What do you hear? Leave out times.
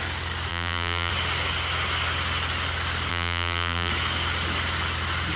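Industrial gravel vacuum running with a steady low drone while its large suction hose pulls up roof gravel.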